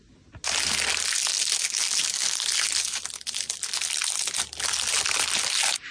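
Packaging being crinkled and handled, a dense crackle that starts suddenly about half a second in and cuts off about five seconds later.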